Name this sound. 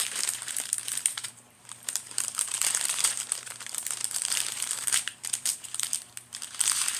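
plastic bag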